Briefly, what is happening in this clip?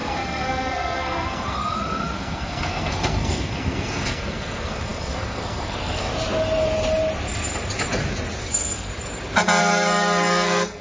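Heavy trucks rolling past with their diesel engines running, while horns are sounded.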